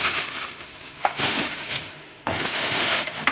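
Thin plastic bag crinkling and rustling as it is handled around a boxed stand mixer. It comes in two stretches, with a short lull about one and a half seconds in.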